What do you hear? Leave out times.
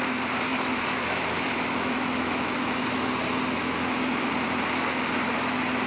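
Tow boat's engine running steadily at speed, a constant hum at one pitch, over the rush of its churning wake.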